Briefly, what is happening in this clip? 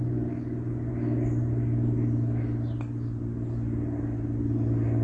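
Steady low machine hum at a fixed pitch.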